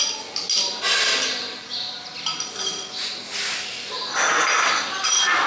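Glass bowls clinking and knocking against each other as chopped cabbage is shaken out of a small glass bowl into a large glass mixing bowl, with a rustling scrape of the food. Near the end come a few sharp clinks with a short ring, as glass dishes are set down and picked up.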